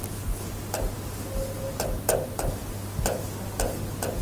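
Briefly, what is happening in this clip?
Chalk writing on a chalkboard.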